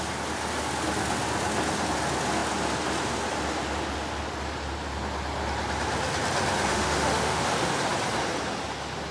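Heavy diesel dump trucks driving past one after another on a wet road: a steady engine rumble with tyre noise, swelling to its loudest about seven seconds in and dropping away near the end.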